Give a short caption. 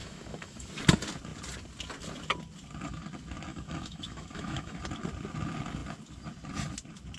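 Small handling noises as fingers work a hook and bait.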